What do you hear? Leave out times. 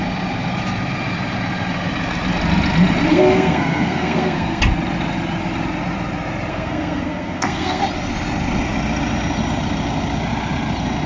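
Tractor diesel engines of a Deutz-Fahr 5080D front loader and a Landini 4-070 running steadily, the engine speed rising and falling a few times as the loader works.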